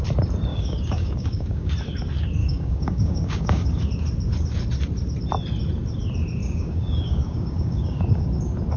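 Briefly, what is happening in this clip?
Woodland ambience.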